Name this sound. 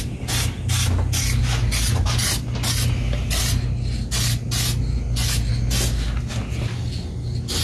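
spray paint can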